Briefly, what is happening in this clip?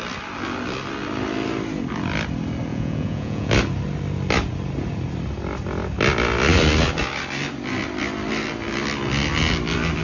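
Dirt bike engines revving up and easing off again and again, the throttle worked to hold a wheelie, with a few sharp clicks along the way.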